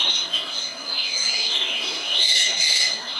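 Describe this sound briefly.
Small birds chirping and twittering in repeated high-pitched clusters, several overlapping calls at a time.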